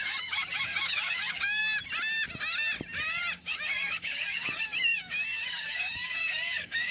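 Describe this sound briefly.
A flock of laughing gulls calling all together, a dense chorus of short, arching cries overlapping one another without a break.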